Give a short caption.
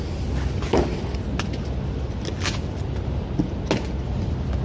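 Sharp knocks from hand work at the foot of a poolside umbrella.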